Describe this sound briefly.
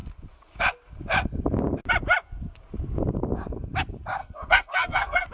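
Dog barking in quick runs of short barks, over and over, with a low rumble underneath.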